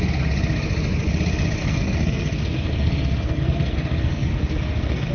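Vintage military truck engines running at low revs, a steady deep rumble, as a canvas-covered army lorry rolls slowly past.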